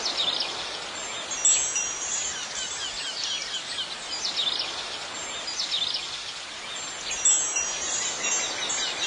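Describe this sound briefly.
Wind chimes tinkling in loose clusters, with a few louder strikes now and then, over a soft background hiss.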